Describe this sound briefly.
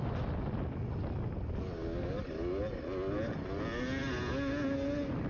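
1991 Yamaha WR250 two-stroke single-cylinder engine heard from on board while racing, its pitch swinging up and down again and again as the throttle is worked.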